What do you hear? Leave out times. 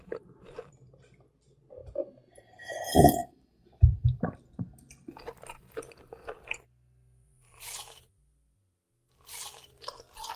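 Close-up chewing and crunching of McDonald's fast food, chicken nuggets and fries.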